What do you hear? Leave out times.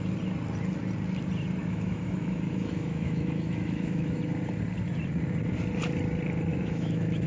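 A steady engine drone at an even pitch, with a few light clicks and rustles on top.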